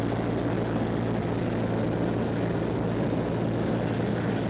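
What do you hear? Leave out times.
Cessna 172's piston engine and propeller droning steadily at constant power, heard from inside the cabin.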